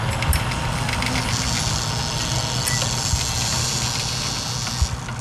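Motor-driven wooden kinetic sculpture running: a steady low mechanical hum with a faint hiss and a few soft knocks, fading out near the end.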